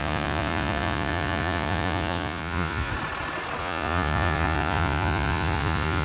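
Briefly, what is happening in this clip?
Cummins QSB6.7 inline-six diesel of a 2016 Ottawa T2 yard truck idling steadily.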